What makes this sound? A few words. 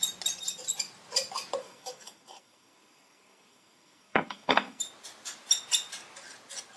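paint mixing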